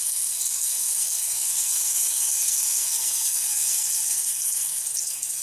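Steady high-pitched hiss with a faint low hum underneath, even throughout with no distinct events.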